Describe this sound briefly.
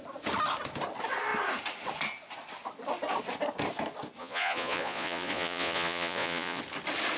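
Chickens clucking around a coop while a paper feed bag rustles and a plastic bucket is handled.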